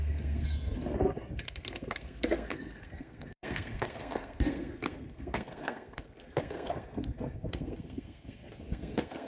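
Fireworks crackling and popping: a quick run of sharp cracks about one and a half seconds in, then single sharp cracks every half second or so until near the end.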